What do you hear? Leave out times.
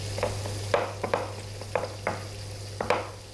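Stove-top cooking: a steady sizzle of food frying.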